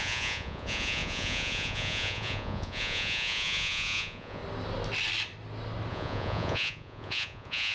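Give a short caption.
Small DC motor and plastic gear reducer of a homemade RC car whirring with a gritty, rasping sound as the car drives. It runs in short bursts that start and stop again and again.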